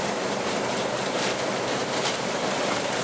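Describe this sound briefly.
Diesel locomotive's air horn sounding for a road grade crossing.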